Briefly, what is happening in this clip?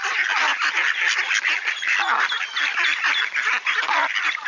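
A flock of mallards quacking and calling, many short calls overlapping without a break.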